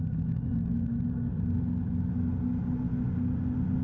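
Tige 22ve wake boat's inboard engine running steadily under load as it pulls a wakesurfer up out of the water, a low, even rumble mixed with water churning behind the stern.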